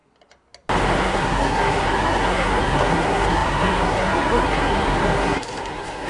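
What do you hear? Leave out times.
A few faint metallic clicks.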